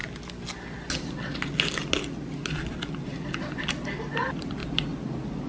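Irregular small clicks and knocks, several a second and thickest in the middle, over a steady low hum.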